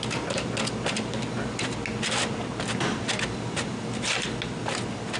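Spatula pushing and folding soft melted plastic on parchment paper in a metal baking tray: faint, irregular scrapes, clicks and crinkles of the paper.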